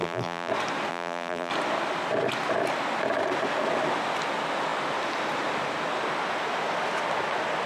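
Water gurgling and splashing through a siphon hose worked by a large kerosene pump as it sucks fish droppings off the bottom of a medaka tank, a run of short gurgles and knocks that stops about three and a half seconds in, over a steady hiss.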